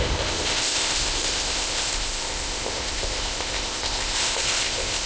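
Beansprouts, carrot strips and sweetcorn sizzling steadily in a hot, lightly oiled wok as they are stir-fried and stirred.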